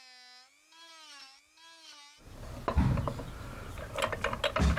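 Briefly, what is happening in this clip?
A few faint hen clucks over low background.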